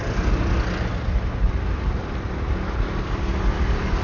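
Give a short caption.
A golf cart in motion, with wind rumbling on the microphone and the cart's road noise.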